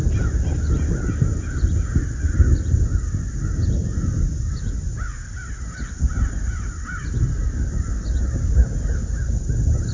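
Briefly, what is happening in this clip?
Crows cawing over and over above a low, steady rumble of distant thunder.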